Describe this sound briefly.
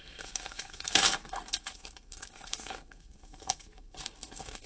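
Plastic wrapper of a trading-card hanger pack crinkling as it is pulled open and the cards are slid out.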